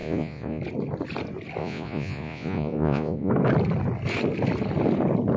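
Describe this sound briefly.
Wind buffeting the microphone over water sloshing against a wooden outrigger boat, with several sharp, irregular knocks of a wooden stick striking the back of a knife as it is driven through a king mackerel to cut it into steaks.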